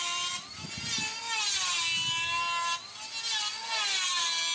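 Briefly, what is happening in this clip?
Handheld electric power tool working timber, its high whine dipping in pitch and climbing back again and again as it bites into the wood.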